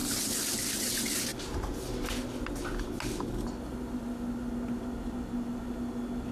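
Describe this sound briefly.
Metal whisk and utensils stirring brownie batter in a glass mixing bowl, with scraping and sharp clinks against the glass.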